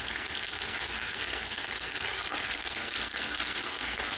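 Thick slices of homemade bacon and hash browns sizzling in bacon fat in a frying pan: a steady hiss full of small crackles, with a couple of sharper pops, one about halfway through and one near the end.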